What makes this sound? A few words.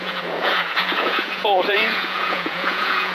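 rally car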